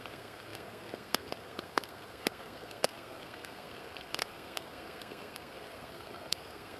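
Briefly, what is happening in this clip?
Floured brook trout frying in butter in a pan over a wood campfire: a steady sizzle, broken by sharp, scattered pops of the burning wood crackling.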